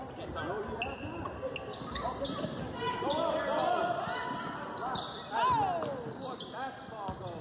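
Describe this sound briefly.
Youth basketball game in a gym: a ball bouncing on the hardwood, sneakers squeaking, and indistinct shouts from players, coaches and spectators, all echoing in the hall.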